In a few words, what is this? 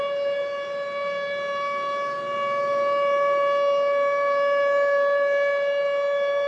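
siren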